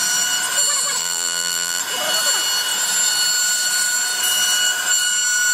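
CNC router spindle running with a steady high-pitched whine as its bit mills a pocket into a wooden door panel.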